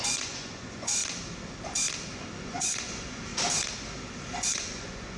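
Cold welding machine firing pulsed spot welds from its tungsten torch onto a seam in 0.8 mm stainless steel tube as filler wire is added. Seven short, evenly spaced pulses a little under a second apart, each with a brief tone at its start, over a steady background hiss.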